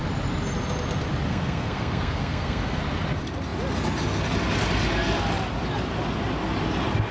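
City street traffic: a steady rumble of cars driving past, swelling slightly around the middle as a vehicle passes close, with a couple of short knocks near the end.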